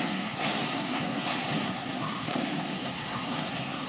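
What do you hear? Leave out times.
Many motocross bikes running together on a start line, a dense steady mix of engines idling, with a few short throttle blips.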